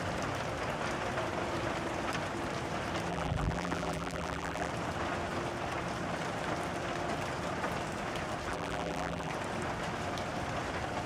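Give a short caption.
A shower of soft hail falling steadily on the yard, an even hissing patter.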